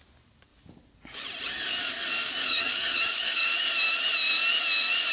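Cordless drill driving a countersink bit into a drilled hole in a steel wheel's centre. It starts a little over half a second in and runs steadily, a high whine that wavers slightly in pitch as the bit cuts.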